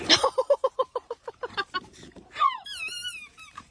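Dogs vocalizing in rough play: a quick run of short pitched yips, about eight a second, then one long wavering whine.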